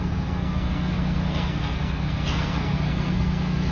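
A vehicle engine idling, a steady low hum that does not change.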